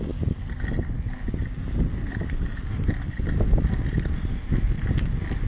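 Wind buffeting the microphone: a low, uneven rumble that goes on throughout.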